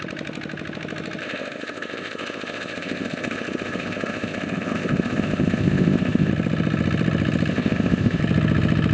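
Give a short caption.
Single-cylinder diesel engines of two-wheel walking tractors running under load, a steady rapid knocking chug as they pull loaded carts.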